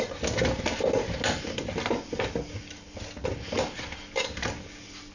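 Potato chunks being turned over by hand in an air fryer's non-stick basket: irregular soft knocks and shuffling as the pieces tumble against each other and the basket.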